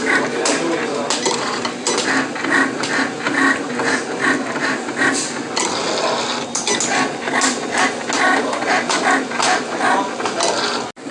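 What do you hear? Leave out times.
Cricut Explore Air 2 cutting machine drawing with a fine-point pen on cardstock: its motors whirring and the carriage and pen clicking and rattling in quick, irregular bursts as it moves.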